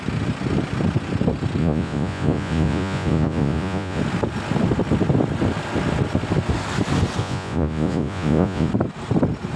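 A moving vehicle's ride noise: a loud, choppy low rumble of engine and road noise mixed with wind buffeting the microphone.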